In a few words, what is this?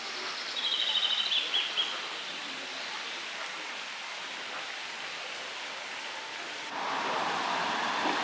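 outdoor ambience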